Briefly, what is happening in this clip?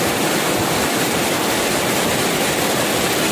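Sea surf washing over the shallows, a steady rushing hiss with no distinct wave crashes.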